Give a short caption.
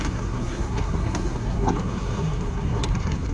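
Inside a vehicle's cab while it is driven slowly over a rough dirt track: a steady low rumble with scattered cracks and knocks.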